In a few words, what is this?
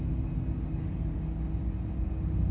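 jet engine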